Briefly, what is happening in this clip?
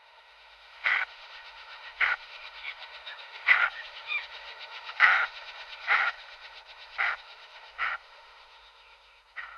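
Common mergansers (goosanders) calling.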